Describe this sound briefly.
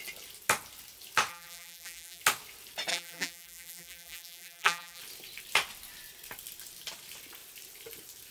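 A knife and food being worked on a woven bamboo tray.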